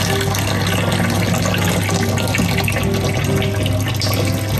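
Thin stream of water from a kitchen tap running steadily into a stainless steel sink, with a brief click about four seconds in.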